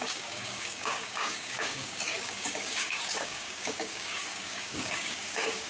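Mutton pieces and ginger-garlic paste sizzling in hot oil in a kadai while a steel spoon stirs them. The spoon scrapes and knocks against the pan a dozen or so times, at irregular intervals.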